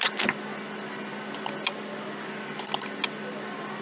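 Computer mouse clicking: a loud double click just after the start, then a few fainter clicks, in a pair and then a short cluster, over a faint steady hum.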